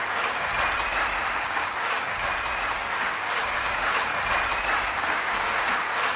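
Audience applause, steady and sustained.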